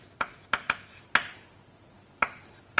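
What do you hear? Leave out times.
Chalk writing on a chalkboard: about a dozen sharp taps and short scratches, irregularly spaced, as figures are written.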